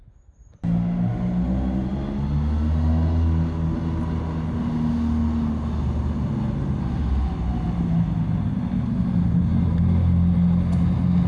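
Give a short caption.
Fiat 124 Spider rally car's twin-cam four-cylinder engine.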